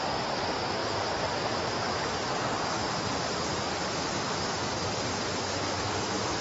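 Field insects trilling steadily in a faint chorus: one very high, finely pulsing trill over a second, slightly lower continuous tone.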